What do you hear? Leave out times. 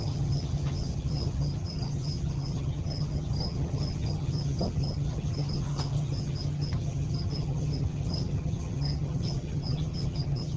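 Steady low hum and rumble of a reef aquarium's running equipment and water.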